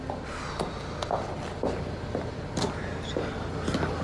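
Footsteps on a paved street, sharp steps about two a second.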